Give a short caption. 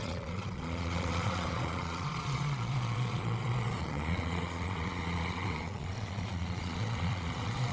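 Several demolition derby compact cars running and revving hard together, their engines overlapping in a loud, uneven drone that rises and falls.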